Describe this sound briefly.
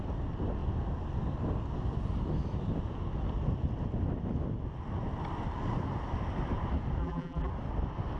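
Steady rush of wind and road noise on a bicycle-mounted camera's microphone while riding fast through city traffic, with passing motor traffic running underneath.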